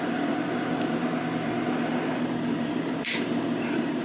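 A single short, sharp metallic click a little over three seconds in as the IM Corona Magie pipe lighter's hinged cap snaps shut over the flame, over a faint steady background hum.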